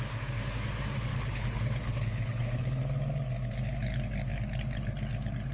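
Classic Ford Mustang's engine idling steadily with a deep, even note, cutting off suddenly near the end.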